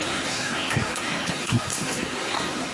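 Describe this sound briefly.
Pliers gripping and pulling a mylar drum-head film over a drum hoop, the plastic crinkling and clicking in scattered sharp clicks.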